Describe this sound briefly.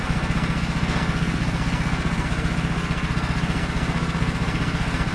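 Portable bandsaw mill's engine idling steadily while the sawhead stands still, with a few faint clicks.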